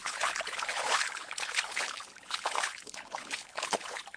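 Hands sloshing and squelching through thin, watery mud, making a run of irregular wet splashes.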